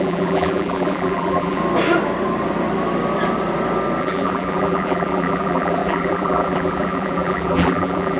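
Subway train running as it pulls away from a station, heard from inside the car: a steady electric motor whine that rises in pitch about one and a half to two and a half seconds in, then holds, over a constant rumble, with a couple of sharp clacks.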